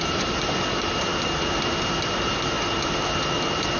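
Cylinder-escapement pocket watch ticking with its case open, a faint, fast, even tick of about five beats a second as the movement runs.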